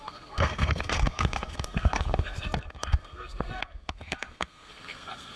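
A dense run of sharp knocks, clatters and crackles close to the microphone, lasting about four seconds from about half a second in, with voices mixed in: handling noise from the camera and harness gear.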